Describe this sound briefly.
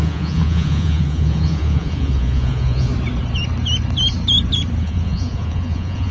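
A duckling peeping.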